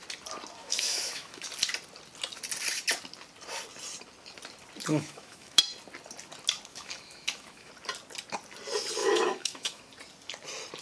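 Several people eating: forks and spoons clicking and scraping on plates, with chewing and crunchy bites into breaded fried chicken.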